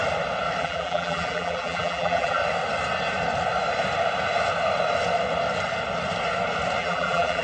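Steady droning din of a large stadium crowd at a football match, held at an even level with no break.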